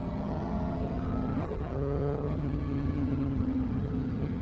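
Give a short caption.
Suzuki GSX-R750 inline-four engine cruising steadily at highway speed under heavy wind noise.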